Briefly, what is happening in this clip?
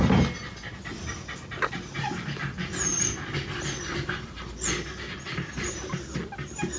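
Newborn puppies sleeping in a heap.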